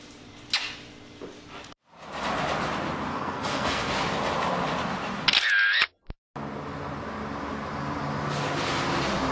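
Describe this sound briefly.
Camera shutter sounds.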